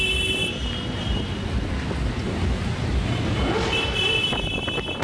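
Several motorcycles riding past slowly, their engines running in a low, continuous rumble, with wind buffeting the microphone. A high steady tone sounds twice, near the start and about four seconds in.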